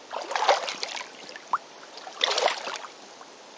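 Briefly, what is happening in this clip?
Rubber waders wading through shallow, muddy stream water.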